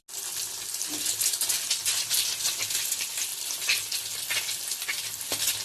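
Food frying in hot mustard oil in a pan: a steady sizzle with many sharp crackles.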